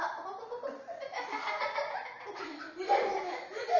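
Children laughing and giggling together.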